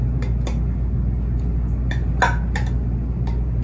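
A few light clicks and taps of a utensil against a bowl as grated carrots are scraped out into a soup pot, the loudest about two and a half seconds in. A steady low hum runs underneath.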